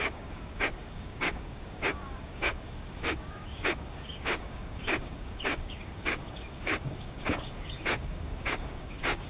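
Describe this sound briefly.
Kapalabhati breathing.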